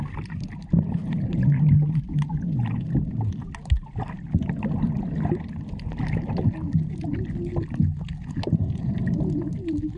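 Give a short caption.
Underwater sound picked up by the camera while snorkeling: a continuous muffled low rumble of moving water and bubbles, with many scattered small clicks and pops.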